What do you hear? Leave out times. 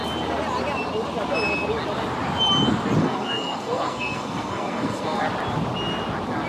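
Outdoor ambience with scattered voices and a steady background hum of traffic.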